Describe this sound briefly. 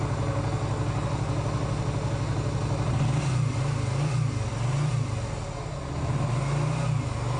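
Yamaha Virago 250's air-cooled V-twin engine idling steadily.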